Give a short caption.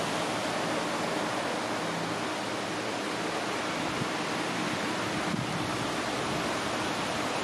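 Electric articulated bus charging from an overhead pantograph charger: a steady rushing noise with a faint steady low hum.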